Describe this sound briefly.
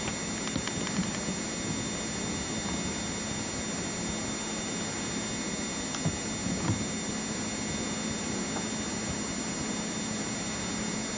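Steady hiss and hum of an old VHS camcorder recording.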